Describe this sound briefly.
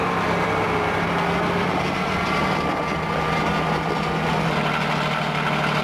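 Massey Ferguson 1533 compact tractor's diesel engine running steadily as the tractor drives.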